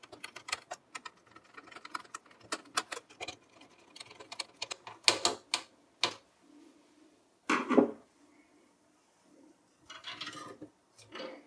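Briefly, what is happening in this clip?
Irregular small clicks, ticks and metallic taps as a CPU heatsink-and-fan cooler is seated on a desktop motherboard and screwed down inside a steel computer case.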